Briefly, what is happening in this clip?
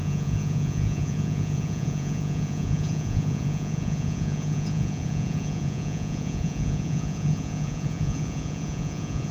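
Heavy diesel semi-truck cruising steadily at highway speed, heard from inside the cab: a steady low engine drone over road and tyre noise.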